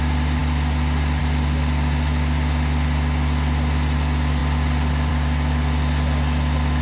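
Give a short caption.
Illinois Central six-chime steam whistle blown in long blasts. Each blast slides up into a full, steady chord and is broken by a few short cut-offs.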